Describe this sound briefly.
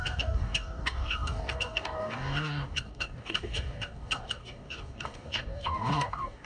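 Turkeys and chickens of a mixed flock calling.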